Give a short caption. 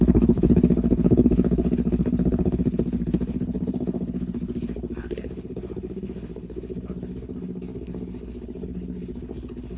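Kawasaki Ninja 400's parallel-twin engine idling on a cold start through an Orion slip-on exhaust, gradually settling quieter.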